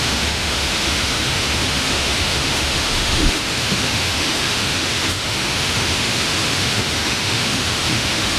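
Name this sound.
rain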